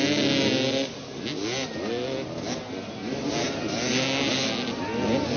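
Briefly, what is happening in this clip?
Several motoball motorcycles running and revving around the pitch, their engine pitch rising and falling constantly as riders accelerate and back off.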